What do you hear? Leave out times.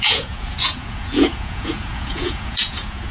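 Close-miked eating sounds: wet chewing with lip smacks and sharp mouth clicks, coming irregularly.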